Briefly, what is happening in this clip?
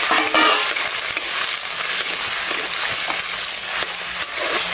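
Potato sticks in a hot iron wok sizzling steadily after water is poured into the hot oil, while a metal ladle stirs them, scraping and clicking against the wok.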